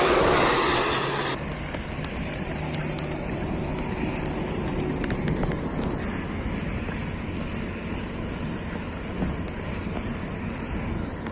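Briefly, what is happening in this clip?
Wind rushing over the microphone of a camera on a moving bicycle, with road noise.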